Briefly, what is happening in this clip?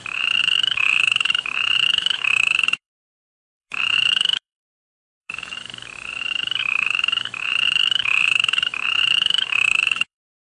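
A frog calling.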